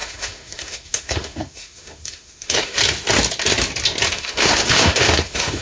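Packaging around a plastic model kit's decal sheet being opened by hand: a few scattered crinkles, then from about three seconds in a steady run of crinkling and tearing.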